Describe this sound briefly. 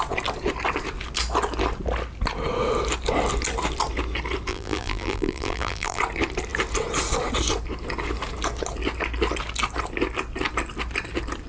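A person eating close to the microphone: wet chewing and crunching of stew, noodles and kimchi, with many small clicks.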